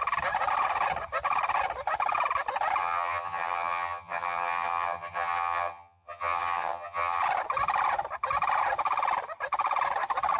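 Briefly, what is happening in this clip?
A flock of common cranes calling together: a dense chorus of overlapping trumpeting calls.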